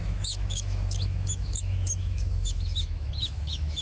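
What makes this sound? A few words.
kingfisher chick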